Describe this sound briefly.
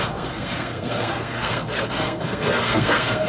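Green colour being rubbed onto drawing paper in quick back-and-forth strokes, a faint scratchy rubbing.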